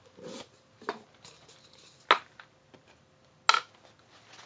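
Small steel staking-set tools clinking as they are handled and set into a small container: a few separate sharp clicks, two of them louder, a little past two seconds in and near four seconds.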